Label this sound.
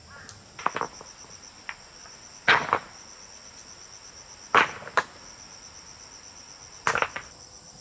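knocks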